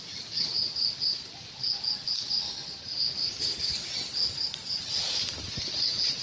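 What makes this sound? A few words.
insect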